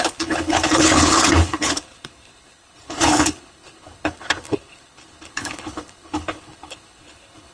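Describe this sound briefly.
Hand-work noise on a wooden workbench.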